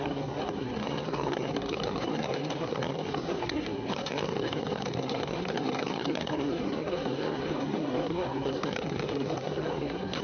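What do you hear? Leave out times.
Mountain bike riding down wet, muddy singletrack, heard from a camera mounted on the bike or rider: a steady rushing noise of tyres and air, broken by many sharp clicks and rattles as the bike jolts over the trail.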